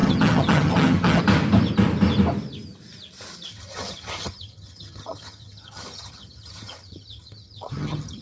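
Mother hen clucking rapidly to her chicks, about four clucks a second, stopping about two seconds in; after that the chicks peep softly with short, high, falling chirps.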